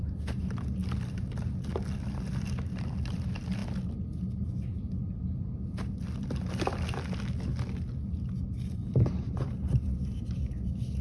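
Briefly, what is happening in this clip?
Hands crushing blocks of gym chalk, a soft crackling crunch of chalk breaking and powder crumbling in irregular clusters.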